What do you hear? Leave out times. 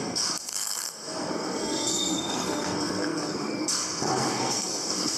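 MIG welder arc crackling and hissing as steel rods are welded to a plate, in runs broken by short pauses.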